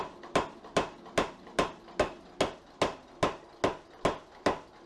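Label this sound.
power hammer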